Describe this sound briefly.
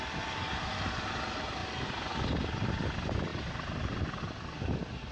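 Rescue helicopter's engine and rotor droning over a steady wash of wind and rough sea.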